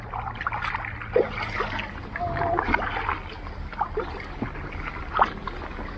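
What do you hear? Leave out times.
Kayak paddles dipping and splashing in the water with irregular drips and small splashes, as a tandem inflatable kayak is paddled along.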